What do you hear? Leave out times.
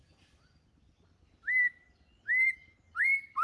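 White-rumped shama singing: faint scattered chirps.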